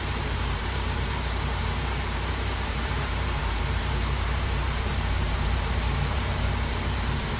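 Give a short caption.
DJI Mavic Pro's internal processor cooling fan running steadily: a constant whir with a faint high tone over a low hum. It is a sign that the fan, which had stopped working, is running again.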